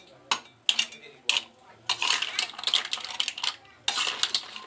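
Green mussels in their shells being stirred in a metal pot, shells clattering against each other and the pot. A few separate knocks come first, then about two seconds in a busy run of clatter.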